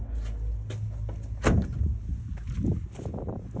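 A series of knocks, rattles and scrapes, the loudest a sharp knock about one and a half seconds in, over a low rumble during the first second.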